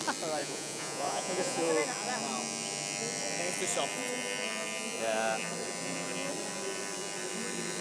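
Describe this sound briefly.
Handheld electric engraving pen buzzing steadily as its tip cuts into an acrylic plate; the engraver runs straight off the mains at 50 hertz, so moving it too fast makes it skip.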